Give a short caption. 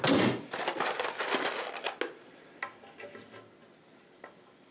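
Workshop handling noise: a steel bar clamp is loosened and pulled off an oak board.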